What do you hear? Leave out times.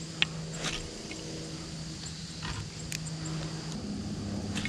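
A boat engine humming steadily, shifting pitch a couple of times.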